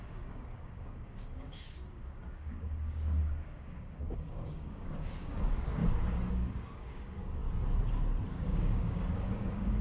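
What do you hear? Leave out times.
City bus running through town, its engine rumbling low, with short air-brake hisses.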